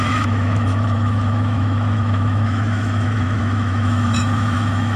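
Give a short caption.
Electric motor of a spinning potter's wheel humming steadily, with a low mains-type hum under a higher whine.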